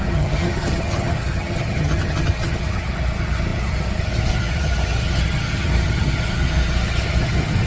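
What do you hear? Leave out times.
Diesel engines of a wheel loader and a firewood processor running steadily.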